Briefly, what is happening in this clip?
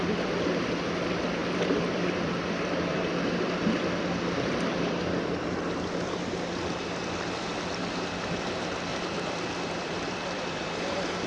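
Creek water rushing steadily, an even wash with a low steady hum underneath.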